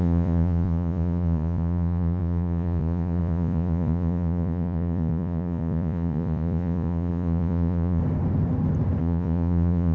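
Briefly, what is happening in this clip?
Caterpillar C13 ACERT inline-six diesel of a NABI 40-SFW transit bus with its ZF six-speed automatic, heard from the rear seats inside the bus. It runs steadily.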